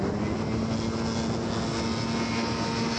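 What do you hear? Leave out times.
Paramotor trike's propeller engine running hard for takeoff.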